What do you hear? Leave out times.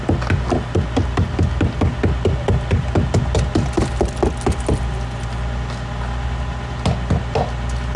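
Claw hammer tapping repeatedly on the ice-coated edge of a car door to crack the ice that has frozen it shut.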